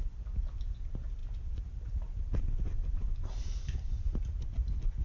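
Camera handling: a low rumble with scattered light knocks and clicks, about one a second, as a small action camera is moved around and set down on a kitchen counter.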